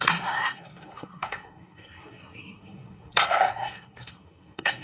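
Utensil scraping and clinking against a ceramic plate as boiled chicken pieces are moved around on it. There are two short scraping bursts, one near the start and one a little past halfway, and a few sharp clicks in between and near the end.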